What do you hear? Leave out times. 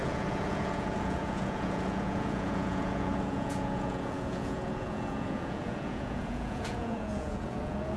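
A Volvo B10BLE single-deck bus heard from inside the passenger saloon while it drives: the diesel engine's note rises and falls several times as the bus speeds up and slows, over steady road noise.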